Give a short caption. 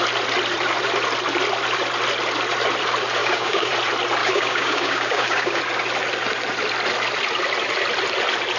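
Water splashing and churning steadily as an aquarium closed-loop circulation system jets water through its return nozzles into the tank, with a low steady hum beneath.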